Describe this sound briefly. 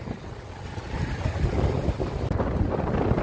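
Wind buffeting the microphone of a rider on a moving motorbike, over a low road and engine rumble.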